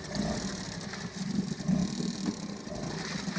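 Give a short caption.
Yamaha 4 hp two-stroke outboard motor running steadily while test-run in a barrel of water, its propeller churning and splashing the water.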